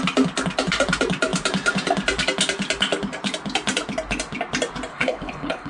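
Engine oil pouring from a 20-litre plastic drum into a plastic jug, the drum glugging rapidly as air bubbles back in through the spout.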